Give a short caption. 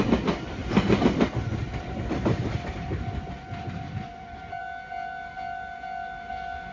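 Meitetsu electric commuter train passing.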